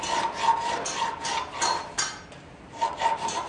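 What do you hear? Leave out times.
A flat hand file scraping back and forth across a rusty steel hatchet head clamped in a vise, in repeated strokes with a ringing metallic note under them.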